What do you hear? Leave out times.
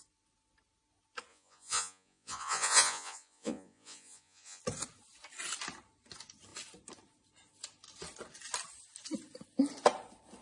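Scattered small knocks, taps and rustles as a toddler handles a plastic toy and pats a windowsill, irregular and spread across the stretch.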